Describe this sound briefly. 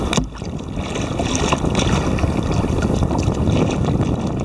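Wind buffeting the microphone of a bow-mounted camera on a kayak, a dense low rumble, with waves slapping and splashing against the hull.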